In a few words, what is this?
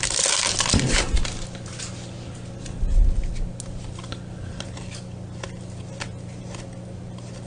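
card pack wrapper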